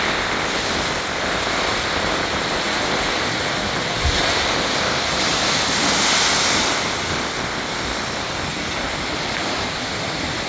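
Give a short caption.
Heavy surf surging into a limestone cliff inlet, with wind on the microphone.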